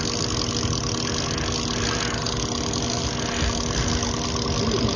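Boat motor running steadily at low trolling speed: an even hum with a few fixed tones over a constant hiss.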